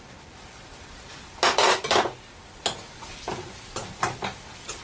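Metal spoon stirring and scraping a spice masala frying in oil in a metal kadai, over a soft sizzle. A burst of loud scrapes and clinks comes about one and a half seconds in, then lighter taps and scrapes.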